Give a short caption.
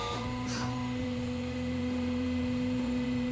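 Hydraulic press pump running with a steady multi-tone hum while the ram lifts off the flattened steel ball.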